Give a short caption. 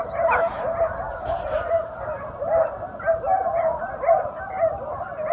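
A pack of beagles baying, many voices overlapping without a break, as they drive a rabbit on its track.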